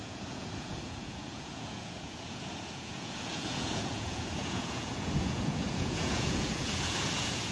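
Heavy ocean surf breaking against lava rock: a steady rush of churning water that swells louder in the middle as a big wave crashes in. It cuts off abruptly to silence just before the end.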